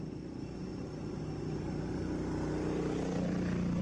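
An engine running with a steady hum that grows louder from about halfway through.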